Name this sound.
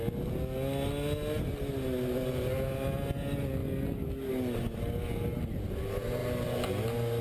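motorcycle engine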